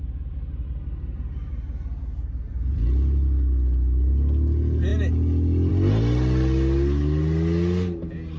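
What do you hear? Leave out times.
Minivan engine heard from inside the cabin: a steady low rumble while driving.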